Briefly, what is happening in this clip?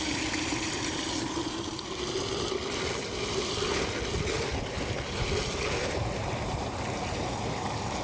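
Garden hose running water into a sewer cleanout, a steady splashing pour down the pipe.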